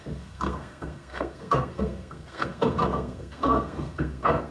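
Metal eye hook being screwed into a wooden post by turning a screwdriver through its eye: its threads bite into the wood with short creaks and clicks, about two a second.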